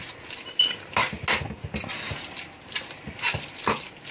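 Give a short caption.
A spatula stirring a thick minced chicken mixture in a stainless steel wok, scraping the pan with scattered knocks against the metal.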